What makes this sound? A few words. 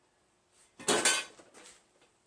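metal clatter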